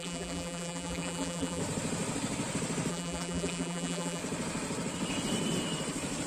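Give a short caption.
Motor-driven sugarcane juice press running steadily, its spinning flywheel, belt and steel rollers crushing cane stalks.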